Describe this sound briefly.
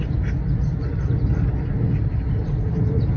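Scattered short, high chirps of Eurasian tree sparrows over a steady low rumble.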